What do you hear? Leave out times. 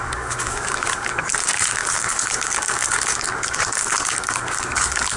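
Foil trading-card pack wrapper being torn open and crinkled by hand.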